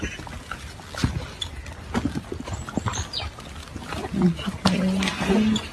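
A litter of golden retriever puppies grunting, squeaking and growling while they tug at a chew, with small knocks and mouthing noises. From about four seconds in, a longer low growl-like sound runs on.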